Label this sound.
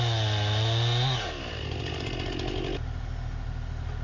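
chainsaw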